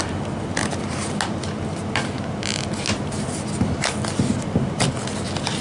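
Orzly Duo Armor two-piece phone case (TPU inner with hard plastic shell) being prised apart and off an iPhone by hand: faint sharp plastic clicks about once a second, with a brief scrape about two and a half seconds in.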